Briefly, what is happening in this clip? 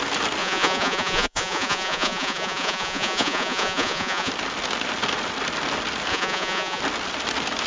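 Steady rain falling, an even, unbroken hiss of many drops.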